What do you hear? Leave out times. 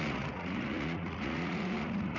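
Full-size demolition derby car engines revving hard, the pitch rising and falling over and over as the cars drive and push against each other in the arena.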